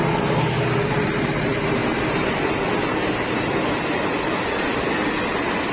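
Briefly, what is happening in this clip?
Class 335 (Vossloh Euro 4000) diesel locomotive passing close by.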